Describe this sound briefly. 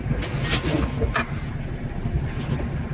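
Small clicks and taps from hands handling sticky honey-glazed pastries and almond flakes.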